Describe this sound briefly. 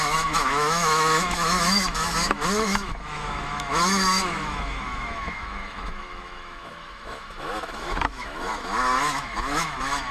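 Dirt bike engine heard from on the bike, revving up and down over and over as it rides a wooded trail.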